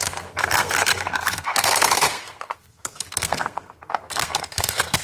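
A rope descender being opened and rope pulled out of it, with its metal hardware clicking and rattling. The clicks come in quick runs with a short pause about halfway through.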